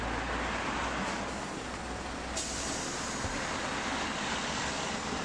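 City minibus idling at the kerb, a steady engine rumble under street noise, with one short click about two and a half seconds in.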